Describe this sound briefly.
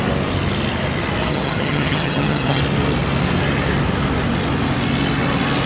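Steady drone of an unseen engine, a low even hum, with a propeller aircraft the likeliest source.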